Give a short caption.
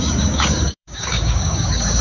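A steady chorus of insects, with continuous high-pitched trilling, over a low rumble.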